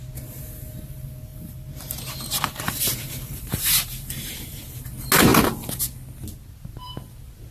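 Handling of small cardboard toothpaste boxes and a wire shopping cart: scattered faint rustles and light knocks, with one loud short knock or rustle about five seconds in, over a steady low hum.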